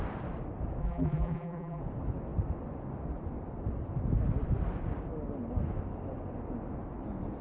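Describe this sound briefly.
Wind buffeting the camera microphone in uneven gusts.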